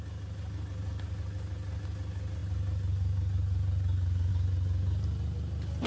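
Steady low rumble, with one short, sharp whoosh about five and a half seconds in as a fishing rod is swung up hard to strike a biting fish.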